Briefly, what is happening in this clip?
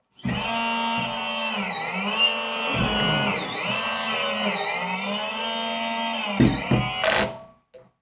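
Electric motor whine of a 1:14 Liebherr LR 634 RC tracked loader working its lift arm and bucket.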